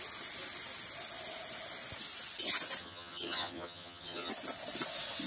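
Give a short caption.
Vegetables sizzling in a hot metal karahi, a steady hiss.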